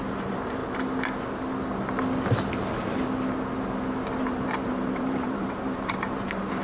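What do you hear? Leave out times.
Scattered small clicks and ticks of screws and a screwdriver being worked into the back of a tachometer's chrome metal housing, over a low steady hum.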